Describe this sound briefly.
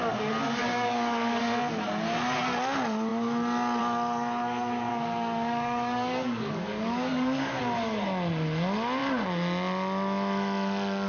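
Autobianchi A112's four-cylinder engine run at high revs through a gymkhana course.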